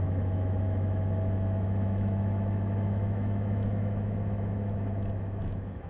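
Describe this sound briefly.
Honda GL1800 Goldwing's flat-six engine running under way, heard from the rider's helmet; the engine note climbs slowly under throttle and drops back briefly a few times.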